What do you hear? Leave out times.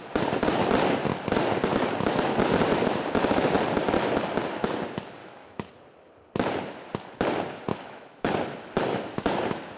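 Kimbolton 'Hell Yeah!' 1.3G firework barrage firing a rapid string of shots and bursting bangs.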